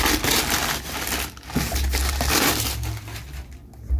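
Plastic courier mailer bag crinkling and rustling as a cardboard box is pulled out through its torn opening, quieting in the last second with a soft bump near the end.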